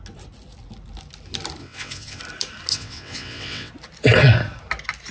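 A long metal rod prying at a taped electrical coil clamped in a steel bench vise: scattered small clicks and scrapes of metal on metal, with one louder scrape about three and a half seconds in.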